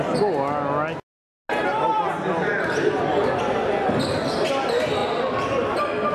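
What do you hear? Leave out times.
Basketball game sounds in a gymnasium: a ball bouncing on the hardwood court and players' feet over steady crowd chatter.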